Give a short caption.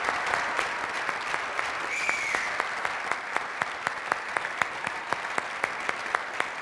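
Large audience applauding steadily, with a few short shouts from the crowd. The applause slowly fades, and sharp single claps stand out in its later part.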